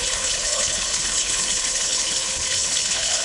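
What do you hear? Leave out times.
Fountain water jets spraying and splashing steadily onto wet paving and the pool, a continuous even hiss.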